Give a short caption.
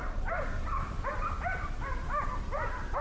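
A pack of hunting dogs barking steadily, many barks overlapping with no break.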